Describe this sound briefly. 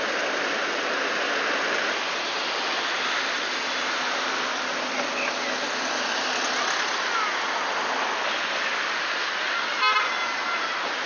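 Vehicle noise outdoors.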